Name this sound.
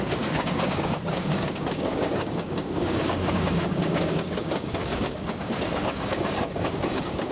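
steam train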